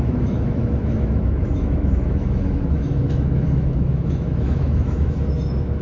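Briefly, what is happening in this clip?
Inside a moving city bus.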